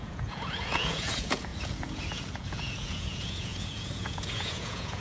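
Whine of a 1/12-scale Ingqu SL-119A RC monster truck's small 390 brushed motor as the truck drives off, its high pitch wavering with the throttle from about a second in, with a few sharp clicks early on over a steady low rumble.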